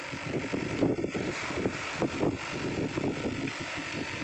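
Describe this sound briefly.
Wind buffeting the microphone on an open boat at sea, a gusty rumble that rises and falls unevenly.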